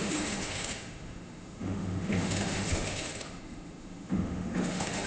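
Top-loading washing machine agitating a full tub of water during a tub-cleaning cycle. The water churns and sloshes in three surges with short pauses between.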